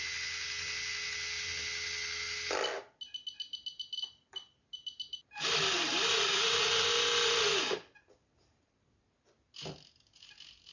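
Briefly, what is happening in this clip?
Small electric drive motors of a radio-controlled model battleship turning its gun turrets.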